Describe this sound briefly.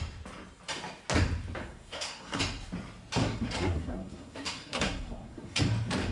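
Gym sounds: iron weight plates clanking and barbells knocking as bars are loaded and handled, with several heavier thuds of a loaded bar. Voices talk indistinctly in the background.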